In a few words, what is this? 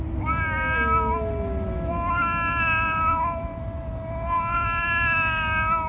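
cat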